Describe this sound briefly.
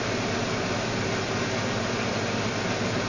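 Steady room noise: an even hiss with a low hum underneath, unchanging and without any distinct sounds.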